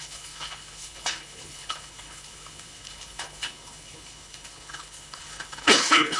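Sparse light clicks from a laptop keyboard being typed on, in a small meeting room. About five and a half seconds in comes a brief, loud burst of a person's voice.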